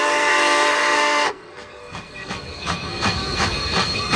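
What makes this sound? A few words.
steam locomotive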